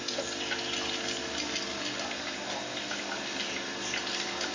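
Hot oil in an electric deep fryer sizzling, with scattered small crackles over a steady hum.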